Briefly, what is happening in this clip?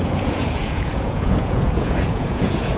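Wind rumbling on the microphone, with waves from Lake Michigan washing onto the beach now and then.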